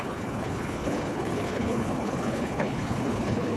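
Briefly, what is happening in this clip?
Hiroshima Electric Railway 1900-series streetcar pulling away from a stop.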